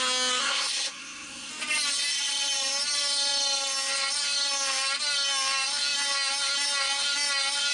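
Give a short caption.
Small handheld rotary tool with a drill bit boring a hole through the plastic hull of a model ship.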